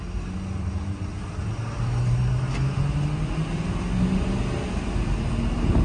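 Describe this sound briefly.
2016 Ford F-550's 6.7-litre Power Stroke V8 turbo-diesel heard from inside the cab on a drive, with road noise underneath.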